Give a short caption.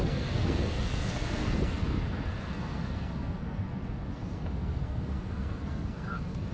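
Wind rumbling on the camera microphone while it moves outdoors.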